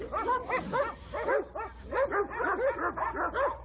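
Several dogs barking at a sea lion, the barks rapid and overlapping, several a second.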